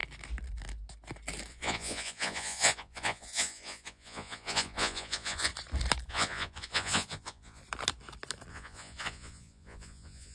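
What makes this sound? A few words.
packet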